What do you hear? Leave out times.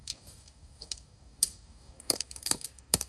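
Hammer driving tent pegs into gravel ground.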